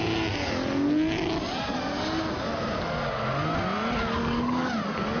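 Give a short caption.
Drift car's engine revving up and down, its pitch rising and falling several times, while the rear tyres spin and screech through a slide.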